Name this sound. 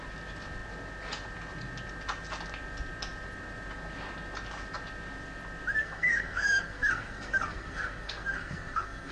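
puppy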